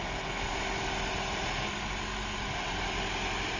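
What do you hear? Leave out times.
Engine of an amphibious aquatic weed-harvester boat running steadily under load, with water churning around its hull and wheels as it works through reeds.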